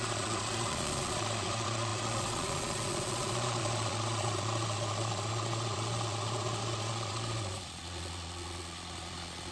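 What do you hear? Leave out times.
Diesel engine of a JCB backhoe loader running steadily while it works its front loader bucket through sand. The engine note drops briefly a few times.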